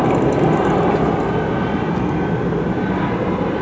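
Twin-engine jet airliner on final approach with its landing gear down, passing low overhead: a steady jet engine rumble.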